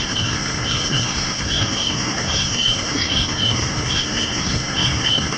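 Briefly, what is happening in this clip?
Morning countryside nature chorus over rice fields: a steady high-pitched hum of calling animals.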